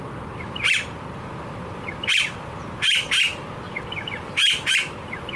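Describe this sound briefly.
Blue-faced honeyeater calling.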